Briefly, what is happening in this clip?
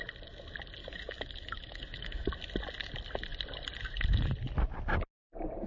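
Muffled underwater sound from a camera held below the surface while snorkelling: water gurgling around the housing, with a steady hum of boat motors carried through the water.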